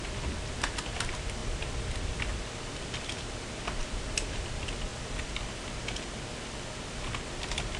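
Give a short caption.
Typing on a computer keyboard: irregular runs of key clicks with short pauses between words and lines, entering a few lines of code.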